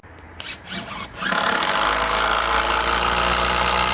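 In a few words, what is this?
cordless drill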